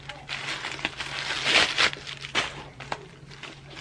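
Crinkling paper stuffing being worked loose and pulled out of a zipped belt bag, rustling in uneven bursts, loudest about two seconds in.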